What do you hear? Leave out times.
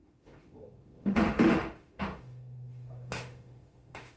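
Wooden RoadLoft plywood storage boxes knocking as they are set down and shifted on the garage floor.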